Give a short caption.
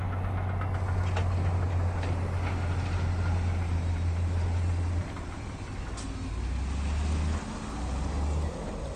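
Heavy diesel engines of dump trucks and a bulldozer at work, a low engine drone that rises and falls as the machines load and ease off.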